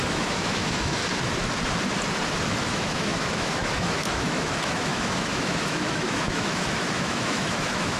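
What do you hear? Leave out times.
Steady rush of a flowing forest river.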